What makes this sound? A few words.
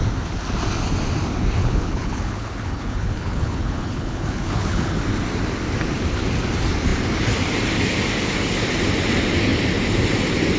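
waves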